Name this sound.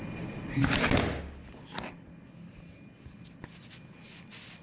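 knock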